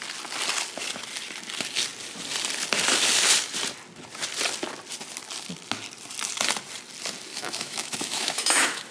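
Plastic bag and cling-film packaging crinkling and rustling as it is pulled and torn open by hand, with some paper rustle. The crackling is loudest about three seconds in, with another sharp flare near the end.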